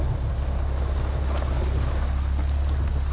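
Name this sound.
car engine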